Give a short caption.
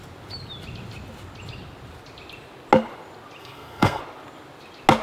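An axe striking the top of a wooden stake, driving it into the ground.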